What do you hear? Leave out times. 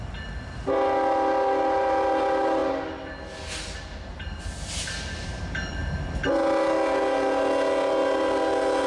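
Multi-chime air horn of a CSX GE ES44AH diesel locomotive, sounded in three long blasts with the last the longest, over the low rumble of the approaching train.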